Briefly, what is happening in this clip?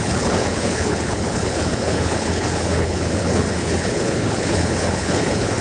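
Cessna 150's four-cylinder Continental O-200 engine and propeller heard from inside the cabin on approach to land, a steady drone mixed with airflow noise.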